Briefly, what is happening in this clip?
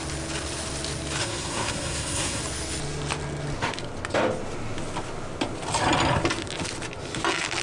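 Foam trays and plastic wrap being handled on a wooden counter: crinkling and several sharp knocks.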